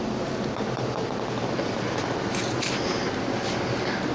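A golf ball bouncing on hard paving: a quick run of about five sharp clicks coming ever closer together, about a second in, with a few fainter ticks later.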